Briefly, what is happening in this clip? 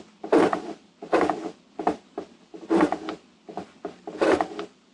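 Shop-made keyway cutter in a Sieg SX2P mini mill's spindle scraping steel from the bore of a toothed HTD pulley, one scrape for every downward push of the quill.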